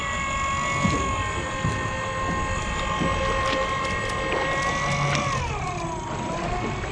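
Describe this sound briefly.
Electric deep-drop fishing reel winding in line.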